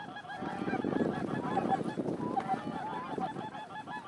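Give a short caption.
A flock of geese calling, a dense overlapping chorus of high honks that runs on without a break. Gusts of wind rumble on the microphone underneath.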